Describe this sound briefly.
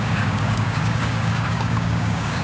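Dogs at play, a Doberman and another dog, heard faintly over a steady low hum.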